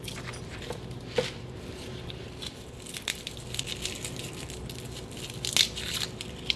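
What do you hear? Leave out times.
Soft rustling and crinkling of carrot peelings and newspaper being handled, with many small irregular clicks and crackles, over a faint steady hum.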